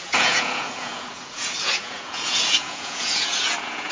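Goat hide being pulled and worked off the hanging carcass by hand: a series of short, rough rubbing strokes, about one a second.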